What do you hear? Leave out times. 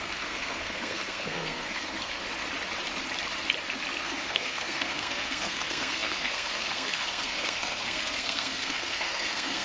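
Steady splash of a small waterfall pouring from a rock feature into a pool.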